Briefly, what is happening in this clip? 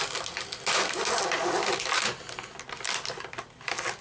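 Crinkling and crackling of a Chewy Chips Ahoy cookie package being handled and opened to take out a cookie.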